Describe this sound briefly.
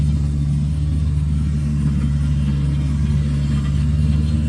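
Diesel engine of a John Deere tracked forestry machine running with a steady low drone while the machine swings its boom and works a log.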